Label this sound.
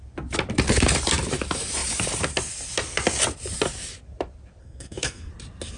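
paper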